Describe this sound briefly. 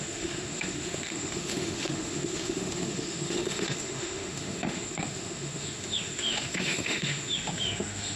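Scattered clicks and cracks from burning firewood and embers as the wood is pulled out of a clay stove's fire opening.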